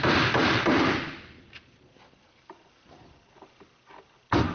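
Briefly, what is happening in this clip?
Claw hammer driving nails into a wooden strip on a beehive bottom board frame.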